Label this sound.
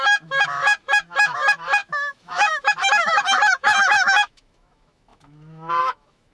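goose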